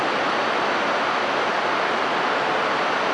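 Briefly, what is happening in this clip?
JR E2 series Shinkansen train giving a steady rushing noise.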